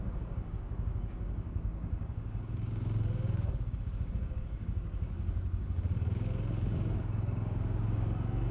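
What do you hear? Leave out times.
Honda Super Cub C125's single-cylinder four-stroke engine and exhaust running under way, its pitch rising in long pulls with a couple of brief dips.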